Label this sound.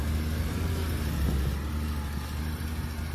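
reversing alarm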